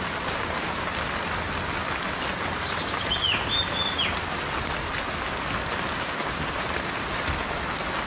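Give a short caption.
Steady rain falling, an even hiss throughout.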